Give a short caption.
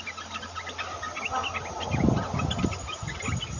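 A bulbul flapping and fluttering at a bamboo trap cage.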